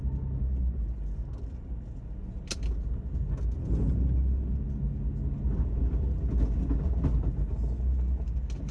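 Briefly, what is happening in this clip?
2002 Jeep Liberty engine running while the Jeep pushes snow with its plow.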